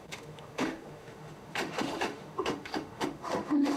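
Close-miked eating sounds: a string of sharp, wet mouth smacks and slurps as snails and rice are eaten by hand and the snails are sucked from their shells, with a brief low hum near the end.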